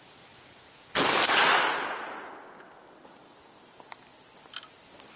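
A single shot from a 12-gauge Mossberg 500 pump shotgun firing 00 buckshot: one sharp report about a second in, its echo dying away over the next second or so. A couple of faint clicks follow near the end.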